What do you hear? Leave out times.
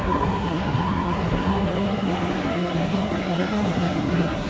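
Passenger trains pulling into a station: a steady rumble of wheels on rail, with a thin whine that slowly falls in pitch as they slow.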